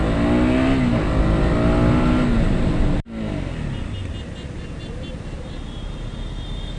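KTM RC 200's single-cylinder engine accelerating hard, its pitch climbing and dropping back several times. After an abrupt cut about three seconds in, it runs quieter and steadier.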